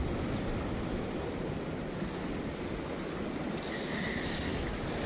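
Sea waves washing against the shore rocks in a heavy swell, a steady rushing noise, with wind buffeting the microphone.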